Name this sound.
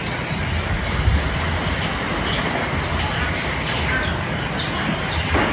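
bird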